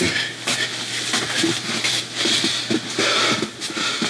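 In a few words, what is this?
breathing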